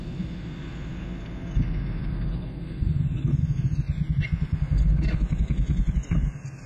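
A low rumble that grows louder and pulses quickly in the middle, then dies down near the end, with a sweeping filter effect passing over it.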